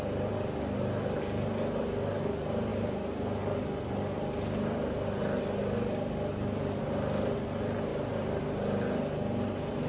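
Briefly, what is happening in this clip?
Electric orbital carpet-cleaning machine running steadily with its pad scrubbing the carpet: a constant motor hum with an even low pulsing.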